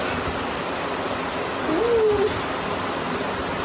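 Steady background hiss with one short hummed 'mm' from a young woman about two seconds in, rising in pitch and then held briefly.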